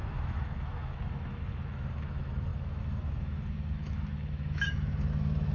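Heavy truck engine idling with a steady low hum, growing slightly louder toward the end. A single short metallic clink sounds about four and a half seconds in.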